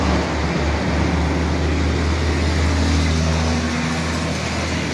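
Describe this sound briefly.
Heavy trucks' diesel engines running as they pull through the bend and pass close by, a low engine drone with tyre and road noise.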